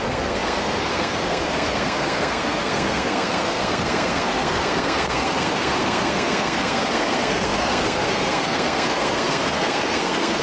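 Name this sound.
creek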